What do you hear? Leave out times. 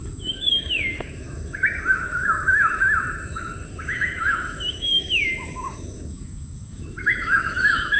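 Wild birds calling.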